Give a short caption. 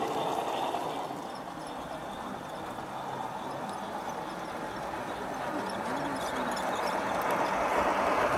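G-scale garden-railway model trains running on the track.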